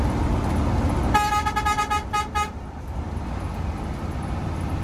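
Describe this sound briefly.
Steady engine and road drone inside an intercity bus's cabin.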